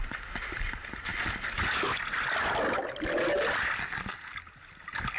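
Sea water splashing around a person wading through the shallows, then plunging in: about one and a half seconds in it turns to bubbling and gurgling heard from under the water, with splashing again as the microphone breaks the surface near the end.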